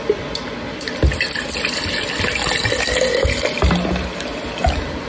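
Two-stroke fuel mix being poured from a string trimmer's plastic fuel tank into a glass jar: a trickling pour that rises in pitch as the jar fills. A few dull knocks come from handling the trimmer and jar.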